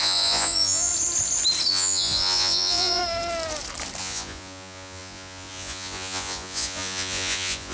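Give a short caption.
A fly buzzing close by.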